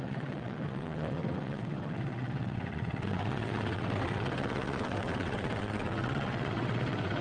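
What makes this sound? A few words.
dumper engine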